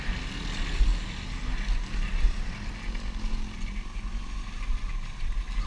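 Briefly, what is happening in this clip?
Motocross bike engine revving up and down as it is ridden over rough dirt trail, heard through a helmet-mounted camera with a heavy low rumble from wind and vibration.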